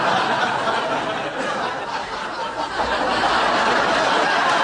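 Studio audience laughing continuously, a large crowd's laughter that eases a little in the middle and swells again toward the end.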